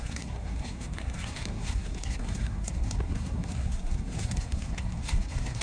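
Soft crinkling and scattered small crackles from handling a plastic seed packet, over a low steady rumble.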